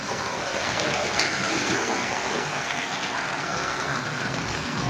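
Model trains running on a model railway layout: a steady whirr of the locomotive motors and wheels on the track, with a single click about one and a half seconds in.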